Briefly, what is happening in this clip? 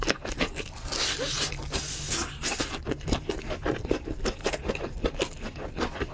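Close-miked biting and chewing of crispy fried chicken: dense, irregular crunching of the battered coating and tearing of the meat.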